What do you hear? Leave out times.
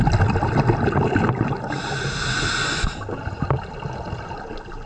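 Scuba diver breathing underwater through a regulator, heard through the camera underwater.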